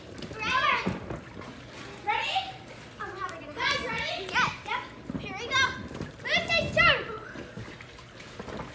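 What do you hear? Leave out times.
Children's voices shouting and calling out in short high-pitched bursts during play in a swimming pool, with some water splashing.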